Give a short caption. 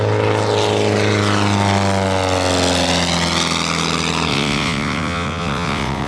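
Christen Eagle aerobatic biplane's 200-horsepower Lycoming IO-360 engine and propeller at full power on a low, fast pass.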